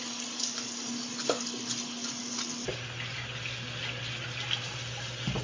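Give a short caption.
Bathroom sink tap running.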